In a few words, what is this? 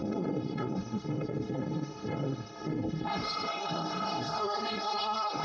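train horn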